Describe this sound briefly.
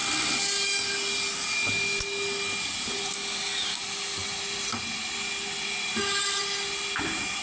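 Automatic drilling and screw-tapping machine for wooden brush handles running: a steady motor hum and whine with clicks and knocks from its pneumatic mechanism.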